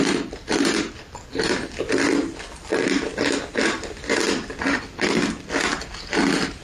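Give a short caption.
Ice being bitten and chewed.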